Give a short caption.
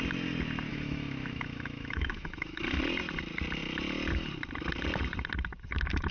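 Kawasaki KX450F single-cylinder four-stroke dirt-bike engine revving up and down while riding over rough dirt.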